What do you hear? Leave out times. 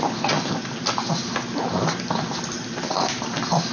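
Pug licking and chewing spray cheese out of a KONG toy: fast, irregular wet smacking and clicking of tongue and jaws, mixed with snorting.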